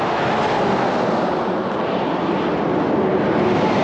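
Semi-trucks passing close on a highway: a steady loud roar of tyres and diesel engines, swelling slightly near the end as a tractor-trailer goes by.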